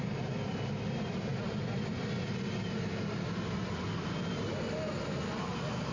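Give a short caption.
A 5,800 lb modified pulling tractor running under full load on a pull, with a loud engine rumble and a high whine.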